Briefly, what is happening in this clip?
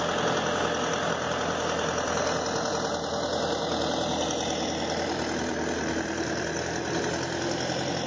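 Mahindra tractor's diesel engine running steadily while the tractor works in deep mud on a tow rope.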